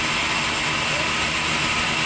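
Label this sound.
band saw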